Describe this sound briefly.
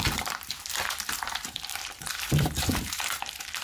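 Hands squishing and kneading slime and foam clay mixed with rubber bands in a glass bowl: sticky crackling, popping and crunching.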